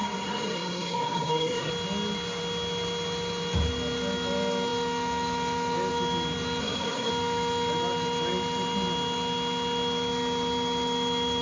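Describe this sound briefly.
Steady hum of an M1 Abrams tank's turret systems heard from inside the turret, made of several constant whining tones.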